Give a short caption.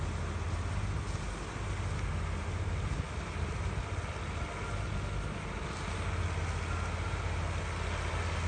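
A 930 self-propelled combine harvester running steadily while harvesting wheat: a continuous engine drone with a strong low hum and broad machinery noise over it.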